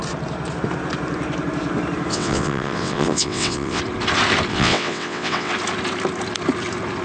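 A bucket of fresh wet fish tipped into a foam box, the fish sliding out with a rush of noise and clicks, loudest about three to four seconds in. A boat engine runs steadily underneath.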